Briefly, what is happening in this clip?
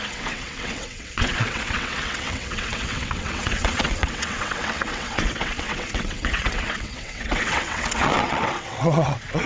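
Mountain bike tyres crunching and sliding over loose, slippery gravel on a fast descent, with the bike rattling and steady wind noise on the microphone.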